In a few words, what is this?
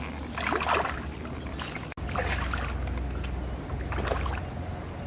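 rustling and wading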